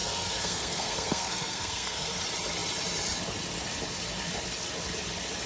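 Steady rush of running water in a room of aquariums.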